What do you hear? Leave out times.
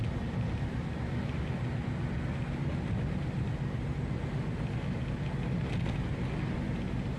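Inside the cab of a tractor-trailer truck cruising on a motorway: a steady low engine drone and road noise, with a few faint clicks.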